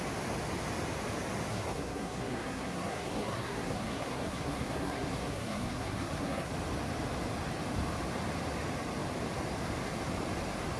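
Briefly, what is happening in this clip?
Rushing mountain-river water and a Mahindra Thar SUV's engine running as the vehicle fords the stream.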